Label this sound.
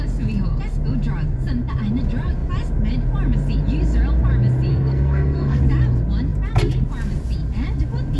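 car interior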